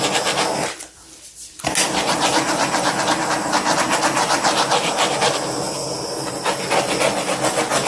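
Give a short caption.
Handheld butane torch flame hissing with a rapid flutter as it is played over wet acrylic paint; the torch is nearly out of butane.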